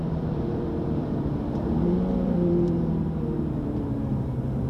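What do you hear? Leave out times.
Mini John Cooper Works GP's turbocharged four-cylinder engine at full throttle around a track, heard from inside the cabin. Its pitch climbs steadily under acceleration and falls abruptly several times.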